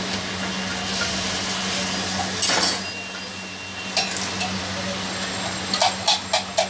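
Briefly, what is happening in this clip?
Metal spatula clinking on metal at a flat iron griddle (tawa) where parathas are cooking.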